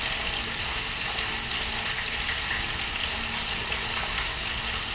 愛知 豊田 maintenance hatch water